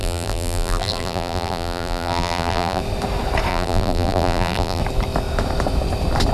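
A small panfish being reeled up through the ice hole and swung out: light water splashing and dripping among clicks and jacket rustle, over a steady low hum. The handling noise gets louder toward the end.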